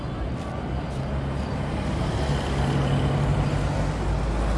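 Steady rumble and hiss of a motor vehicle or road traffic, growing slightly louder through the middle.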